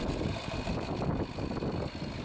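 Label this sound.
car engine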